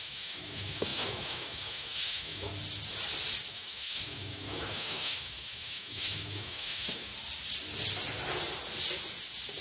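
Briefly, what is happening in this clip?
Metal spoon stirring and scraping around a plastic bowl, mixing a thick mayonnaise sauce, in repeated short strokes over a steady high hiss.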